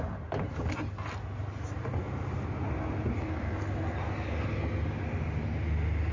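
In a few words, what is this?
car trim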